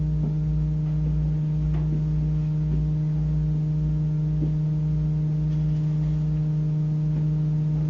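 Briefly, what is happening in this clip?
A steady low electrical hum fills the room with no speech.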